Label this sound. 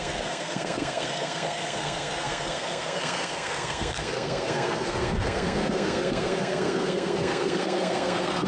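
stream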